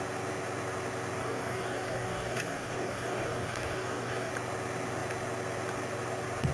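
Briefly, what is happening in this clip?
Steady background hum and hiss, even throughout.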